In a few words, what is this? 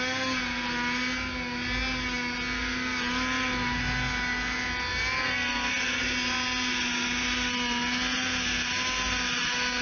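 snowmobile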